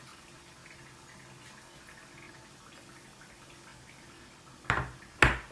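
Oil sizzling faintly and steadily as rolled pastry cigars fry in a small pan. About five seconds in come two sharp knocks about half a second apart, much louder than the frying.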